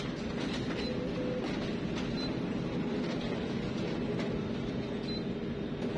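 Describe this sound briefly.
Short high beeps from a Canon imageRUNNER ADVANCE 4235i copier's touchscreen control panel as its service-mode menu buttons are tapped, about five in all, over a steady machine hum with scattered light clicks.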